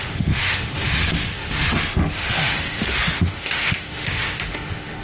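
Phenolic plywood board being handled right by the microphone: a scraping rub that comes and goes, with several dull, irregular knocks of wood.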